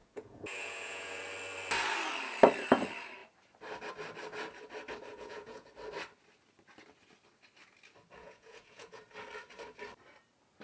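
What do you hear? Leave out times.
A sheet of 150-grit sandpaper crinkling and rubbing as it is folded and handled.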